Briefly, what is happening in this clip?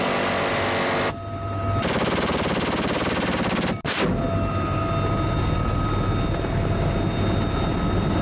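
Steady helicopter rotor and turbine noise with a high whine, heard from inside the cabin with the door open.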